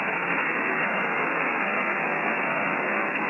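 Shortwave radio hiss from a software-defined radio receiver tuned to the 20-metre amateur band in upper sideband: steady band noise passed through the receiver's narrow voice filter, with no station on the frequency.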